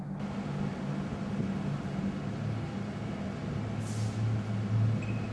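Ventilation blower running: a steady rush of air over a low hum, the rushing growing louder about half a second in, with a short hiss a little past the middle.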